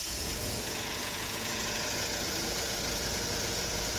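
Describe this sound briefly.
Isuzu four-cylinder common-rail diesel engine of a forklift being started.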